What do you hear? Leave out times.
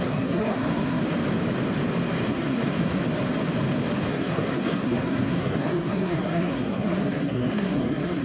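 New Holland 1010 bale wagon's bale elevator running, a steady loud mechanical clatter of chains and drive, with a few sharp knocks along the way.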